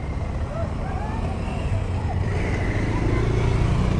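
Low, steady rumble of an idling motor vehicle engine, growing a little louder near the end, with faint voices in the background.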